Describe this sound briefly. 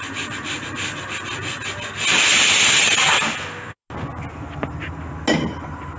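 Pressure cooker on a gas burner hissing as steam escapes under its weight in fast, even pulses.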